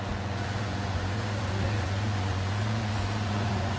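Steady low hum and airy hiss of electric fans running, with no clear thuds or voices.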